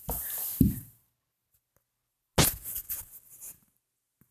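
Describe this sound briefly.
Handling noise from a phone being turned around in the hand.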